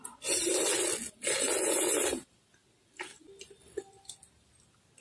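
Soupy noodles being slurped in off chopsticks: two long slurps of about a second each, back to back, starting about half a second in, and a third starting near the end.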